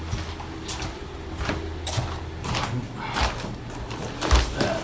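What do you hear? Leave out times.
Footsteps on plastic sheeting laid over a carpeted hallway, the plastic rustling and crinkling with scattered knocks and clicks, over a steady low hum.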